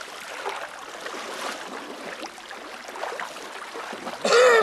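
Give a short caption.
Shallow lake water sloshing and splashing as people in waders move through it and handle a carp and a wet weigh sling in the water.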